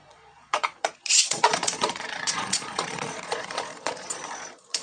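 Two Beyblade Speed Storm tops, Kolossal Helios and Cursed Satomb, spinning in a plastic Bey Stadium. They make a steady whirring rasp with many sharp clacks as they strike each other and the stadium walls. The sound gets louder from about half a second in.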